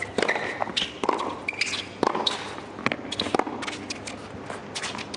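Tennis rally on a hard court: the ball struck by rackets and bouncing, with players' shoes squeaking and scuffing on the court between shots.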